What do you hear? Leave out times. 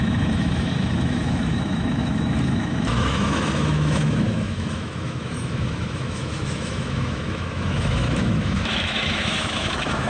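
Engines of rice-harvesting machinery running steadily.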